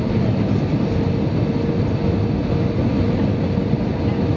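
Jet airliner cabin noise in flight: a steady, loud rumble of the engines and rushing air, heard from a seat beside the wing.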